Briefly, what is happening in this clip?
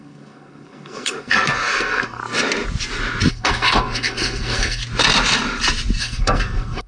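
Stainless-steel chimney rain cap being worked down onto the top of the chimney pipe by hand.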